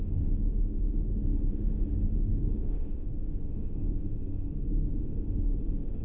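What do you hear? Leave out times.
Airbus A380-800 take-off heard inside the cabin: a loud, steady low rumble and drone from the engines at take-off power as the aircraft ends its take-off roll and climbs away.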